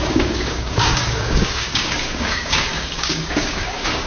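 Boots splashing and squelching through water on a wet mine-tunnel floor, irregular steps roughly every half second, over a steady low rumble.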